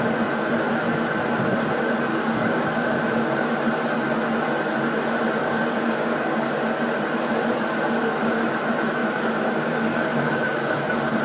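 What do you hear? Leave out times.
Metal lathe running steadily while a single-point tool cuts an A-section V-belt groove into a spinning pulley, curling off metal chips.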